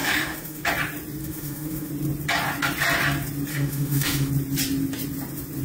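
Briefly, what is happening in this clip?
A metal utensil clinking and scraping against a skillet while scrambling eggs, as about ten light, irregular clicks.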